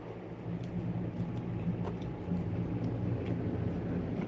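Two people chewing and biting into bone-in chicken wings, with small wet mouth clicks and ticks scattered through. A steady low hum runs underneath.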